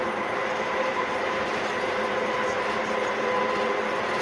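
Tateyama Tunnel trolleybus running at steady speed through its tunnel, heard from inside the bus: a steady whine from the electric drive over an even rush of tyre and road noise.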